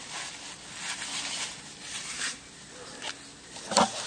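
Irregular rustling and scraping handling noises, then one sharp knock about four seconds in as the camera is moved.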